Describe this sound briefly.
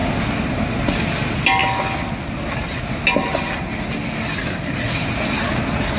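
Garlic paste sizzling steadily in a large pot of hot oil with whole spices, stirred with a long metal spatula that now and then knocks against the aluminium pot.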